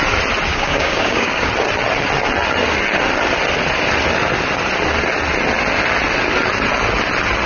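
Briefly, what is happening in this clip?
Heavy rain falling with a steady hiss.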